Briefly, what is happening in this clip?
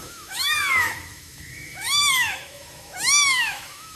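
Nine-day-old kitten mewing over and over.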